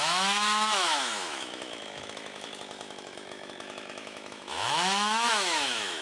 Soundscapes > Other
Stihl chainsaw with sneeze and planes
Crew from Malamute Tree Services uses a chainsaw to remove branches from a May tree at a residence in the Riverdale neighbourhood of Whitehorse, Yukon. Sounds include both idling and intermittent sawing, with some voices and a random sneeze in the mix as well. When the saw finally shuts off, a small plane and more distant jet can be heard flying overhead. More voices and car horn in background. Recorded on handheld Zoom H2n in stereo on August 26, 2025.
chainsaw, aircraft, yukon, idle, flyover, whitehorse, riverdale, noise, stihl, city, engine, field-recording, sneeze, tree-pruning